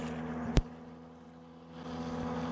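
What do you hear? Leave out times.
Outboard jet motor driving an inflatable boat at speed, its pitch rising and falling with throttle and load.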